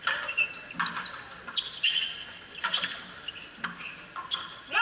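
Frontenis rally: the rubber ball cracks sharply off the rackets and the front wall about once a second, with short sneaker squeaks on the court floor. Near the end a sudden loud burst of many voices breaks out.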